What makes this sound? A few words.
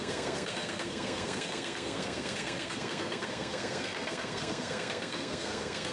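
freight train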